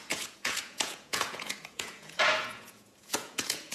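A deck of oracle cards being shuffled by hand: an uneven run of sharp card slaps and taps, the loudest about two and a half seconds in.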